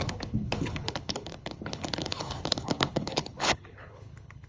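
Fingernails scratching and tapping quickly on a wooden parquet floor to play with a cat, a dense run of scratchy clicks that stops abruptly about three-quarters of the way through.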